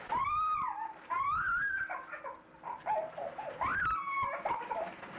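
Puppy whimpering: a series of high-pitched whines that rise and fall, several in a row.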